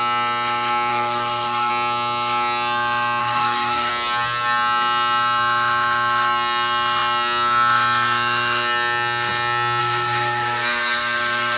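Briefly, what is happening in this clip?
Corded electric hair clippers buzzing steadily with a low hum as they trim the neck hairs at the back of the neck.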